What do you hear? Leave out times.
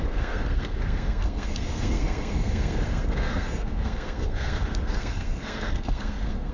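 Wind on the microphone and mountain bike tyres rumbling over a dirt forest singletrack, with the bike rattling.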